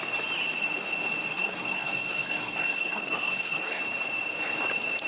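Cicadas droning: a steady high-pitched whine, with one sharp click about four and a half seconds in.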